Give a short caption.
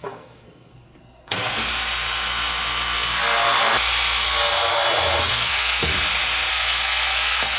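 GANNOMAT DB multi-spindle dowel boring machine running a boring cycle in a wooden cabinet side.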